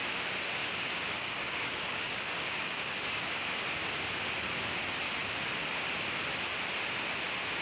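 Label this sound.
hiss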